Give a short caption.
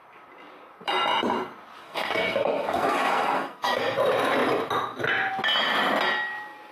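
A spatula scrapes briefly through a dry, crumbly mixture in a nonstick pan.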